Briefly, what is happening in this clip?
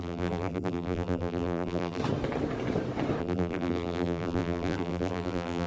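Wheeled suitcases rumbling steadily over a tiled floor, with scattered footstep clicks.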